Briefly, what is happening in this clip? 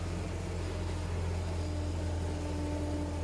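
Belarus MTS-50/52 tractor's four-cylinder diesel engine running steadily, heard from inside the cab, a loud low drone with a fainter higher hum over it.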